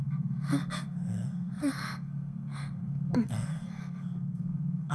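A person gasping and breathing hard in fright, several short sharp breaths spaced about a second apart, over a low steady hum.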